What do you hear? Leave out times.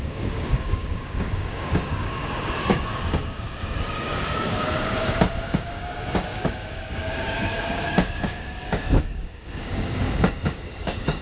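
Container wagons of a JR Freight train rolling past at close range. A continuous rumble is punctuated by the clack of wheels over rail joints.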